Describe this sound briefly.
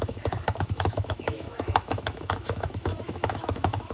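Typing on a laptop keyboard: a quick, irregular stream of key clicks, over a low steady hum.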